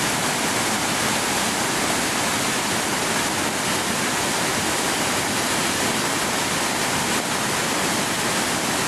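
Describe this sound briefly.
Rhine Falls, a large river waterfall, rushing: a loud, steady wash of white-water noise.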